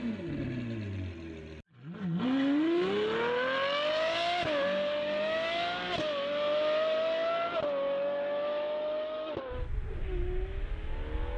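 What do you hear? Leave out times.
Ferrari 812 N-Largo's 6.5-litre V12 through a Novitec exhaust.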